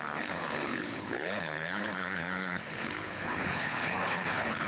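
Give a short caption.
Several motocross bike engines racing on the track, overlapping, their pitch rising and falling over and over as riders open and close the throttle.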